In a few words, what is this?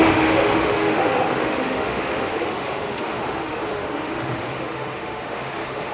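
truck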